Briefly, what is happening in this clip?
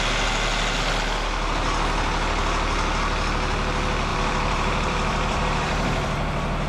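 Wood-Mizer band sawmill running under power, its engine holding a steady pitch while the band blade saws through a black cherry log.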